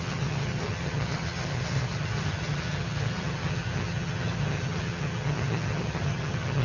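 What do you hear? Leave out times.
Hopper cars of a CSX freight train rolling past close by: a steady rumble of wheels on the rails, with a faint steady high ring above it.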